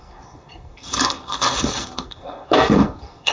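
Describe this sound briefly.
A stoneware baking dish and its cardboard box being handled: rustling and scraping.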